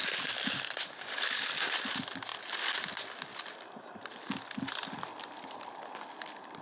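Dry reed stalks crackling and crunching as someone pushes and steps through them. It comes in several bursts over the first three seconds, then eases to fainter rustling.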